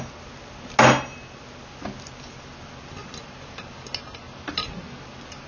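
Clicks and knocks from handling a softbox kit's ball head: one sharp knock about half a second in, then a few lighter clicks.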